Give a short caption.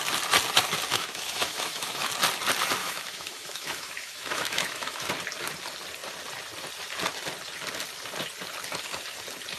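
Flour-coated catfish pieces deep-frying in hot grease.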